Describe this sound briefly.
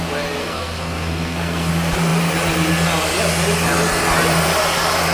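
Electric dual-action car polisher running with a steady motor hum.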